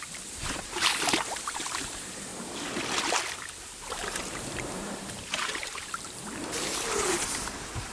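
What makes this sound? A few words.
water splashing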